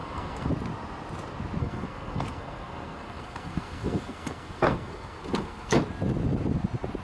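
Handling noise and low rumbling as a car's doors are worked by hand, with two sharp knocks about four and a half and five and a half seconds in.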